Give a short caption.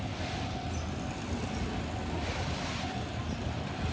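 Freight train of boxcars and loaded flatcars rolling slowly past, a steady rumble of wheels on rail with scattered clanks from the wagons.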